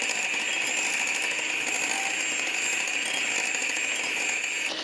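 Electric hand mixer running steadily with a high whine, its beaters creaming butter and brown sugar in a bowl. The whine drops away just before the end.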